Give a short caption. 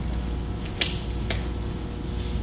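Dry-erase marker squeaking on a whiteboard in short strokes as Arabic letters are written.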